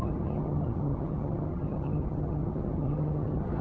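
Steady low rumble of a car driving at road speed, engine and tyre noise heard from inside the cabin.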